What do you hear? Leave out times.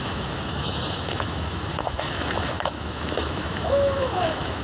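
Footsteps on dry leaf litter, with scattered sharp snaps and crackles of twigs.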